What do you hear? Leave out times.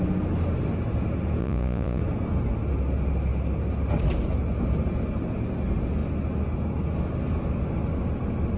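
Vehicle engine and road noise from inside the cab while driving, a steady low rumble.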